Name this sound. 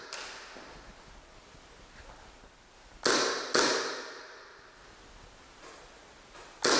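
airsoft gun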